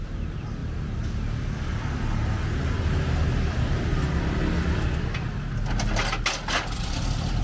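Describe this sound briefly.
ZIL-164 truck's six-cylinder petrol engine running with a steady low rumble.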